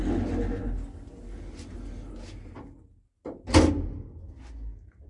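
Lift's automatic doors running for about three seconds, then a loud door thud about three and a half seconds in, and a short two-note falling chime near the end.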